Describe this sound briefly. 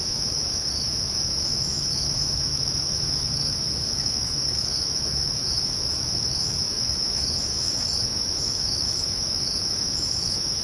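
Crickets chirping in a dense, steady night chorus.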